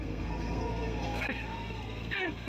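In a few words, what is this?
children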